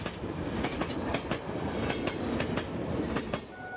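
A rolling rumble with many irregular sharp clattering clicks, like wheels running over rail joints. Near the end, a steady horn begins.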